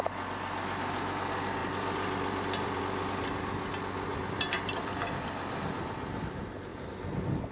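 Tractor diesel engine running steadily at a constant speed, with a few light metallic clicks from the cultivator's adjustment pins being handled about two and a half and five seconds in.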